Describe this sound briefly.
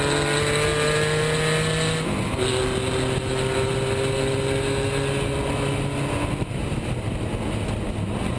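Porsche Spec Boxster's flat-six race engine heard from inside the cabin at racing speed.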